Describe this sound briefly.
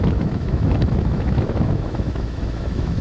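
Wind buffeting the microphone over the low rumble of a car driving along, heard from inside the moving car.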